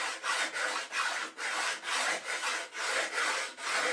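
Sandpaper on a sanding block rubbed in quick, regular back-and-forth strokes along the sawn edge of a thin wooden template, smoothing it.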